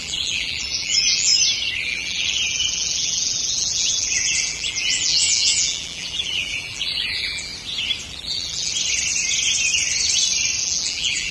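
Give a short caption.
Birds chirping and singing in a forest, with a high trill that comes back several times.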